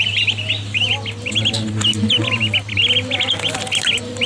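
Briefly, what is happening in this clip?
Ducklings peeping in quick, short, high chirps throughout.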